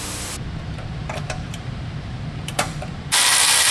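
Right-angle die grinder run at the turbo's hot-side flange: a short blip at the start, a few light clicks, then about three seconds in it starts running steadily, a loud hiss with a high whine.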